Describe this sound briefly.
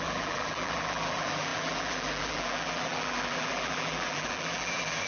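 Heavy semi-trailer trucks passing close by one after another, their diesel engines running with loud tyre and road noise, the sound shifting as each truck goes by.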